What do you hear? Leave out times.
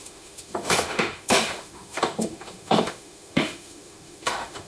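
Irregular clicks, knocks and light rattles of hands handling a CRT television's circuit board and its cables on a wooden workbench.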